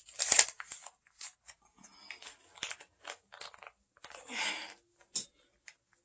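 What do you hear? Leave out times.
Rustling of coat fabric and crinkling of paper banknotes as cash is pulled out from inside clothing.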